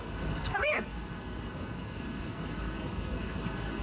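One short, high-pitched vocal squeal that rises and falls in pitch about a second in, over the steady background hum of a large indoor play venue.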